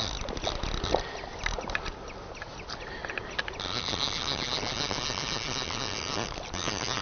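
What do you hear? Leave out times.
Fly reel's click-and-pawl ratchet rattling while a hooked trout is played, line going on and off the reel.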